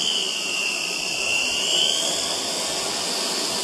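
JetCat turboprop engine of a radio-controlled Pilatus PC-6 model running as the plane taxis, giving a steady high whine over the rush of the propeller. The whine sags slightly in pitch and comes back up within the first two seconds.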